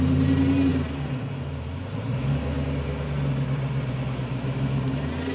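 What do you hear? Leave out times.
Off-road 4x4's engine revving, its pitch rising and falling as it works.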